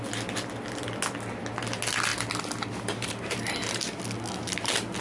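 Foil Pokémon card booster-pack wrapper crinkling and crackling as it is worked open by hand, with a busier spell of crackles about two seconds in and one sharper, louder crackle near the end.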